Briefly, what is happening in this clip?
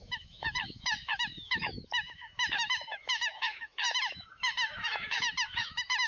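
A flock of Eurasian coots calling.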